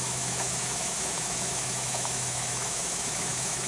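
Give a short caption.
Kettle of water and melting beeswax cappings boiling hard: a steady bubbling, hissing rumble with a low hum underneath.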